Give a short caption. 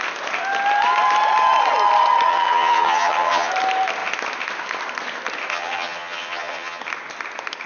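Audience applauding and cheering.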